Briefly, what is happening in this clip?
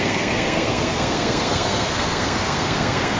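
Steady rushing of a stream pouring over rock cascades.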